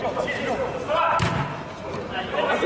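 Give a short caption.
Men's voices calling out during a small-sided football game.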